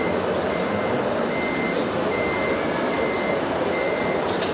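Reversing warning beeper from a radio-controlled model truck's sound module: one steady high beep repeating a little over once a second, about six times, stopping shortly before the end, over a steady background din.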